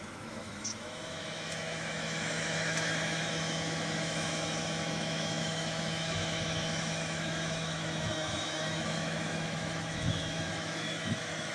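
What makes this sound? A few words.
diesel locomotive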